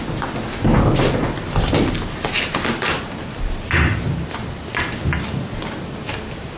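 A deck of fortune-telling cards being shuffled by hand: irregular soft rustles and clicks as the cards slide and tap together, with one sharper snap about four seconds in.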